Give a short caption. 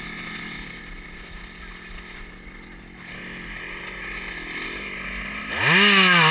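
Chainsaw cutting into a felled palm trunk, the engine's pitch dipping and recovering as the chain bites into the fibrous wood.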